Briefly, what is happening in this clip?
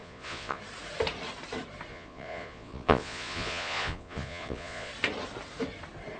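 Kitchen handling sounds.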